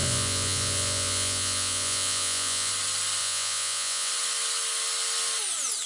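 Small electric rotary tool spinning a doll-eyeball blank on its shaft, running with a steady high whine. Near the end it winds down, its pitch falling, and then it stops.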